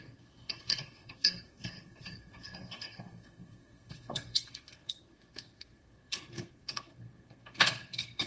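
Irregular metal clicks and clinks as a spanner lock nut is worked onto the bottom of a hydraulic press cylinder, thinning out in the middle and with a cluster of louder knocks about seven and a half seconds in.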